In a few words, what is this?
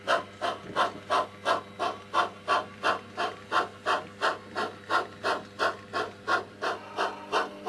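model locomotive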